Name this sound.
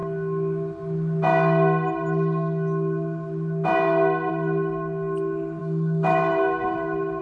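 church bell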